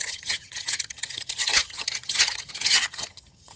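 Foil wrapper of a trading-card pack being torn open and crinkled by hand: a run of crackling tears, loudest in the second half, stopping near the end.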